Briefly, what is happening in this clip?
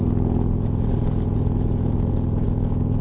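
Harley-Davidson Street Glide's V-twin engine running steadily at highway cruising speed.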